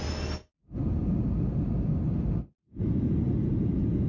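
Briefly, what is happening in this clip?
Jet airliner cabin noise, a steady engine and airflow rumble heard in three short clips cut together.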